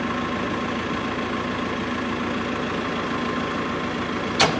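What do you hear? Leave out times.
Farm tractor engine idling steadily.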